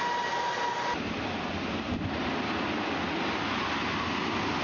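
Loud, steady engine and wind noise of a racing dragster on the drag strip, with a thin high tone that stops abruptly about a second in.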